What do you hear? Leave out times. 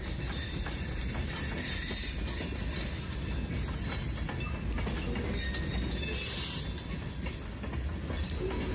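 Freight train tank cars rolling past close by: a steady low rumble of steel wheels on rail.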